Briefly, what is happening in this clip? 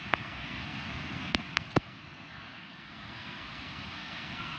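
Small waves breaking and washing up a sandy beach, a steady rush of surf with some wind on the microphone.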